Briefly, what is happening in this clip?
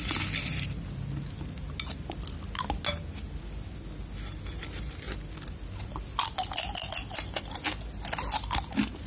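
Potato chips crunched between the teeth close to the microphone: a few scattered crunches.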